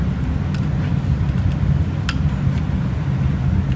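A few light clicks from handling the heart rate monitor board, the sharpest about two seconds in as its power is switched on, over a steady low rumble of room noise.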